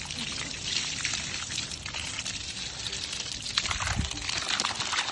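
Water from an open garden hose splashing steadily onto a dirt bike's fork and frame and pouring onto wet, muddy ground, with irregular splatter.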